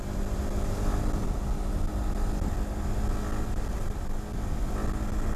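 Motorcycle engine running at a steady cruise under a constant low rumble, its pitch holding steady throughout.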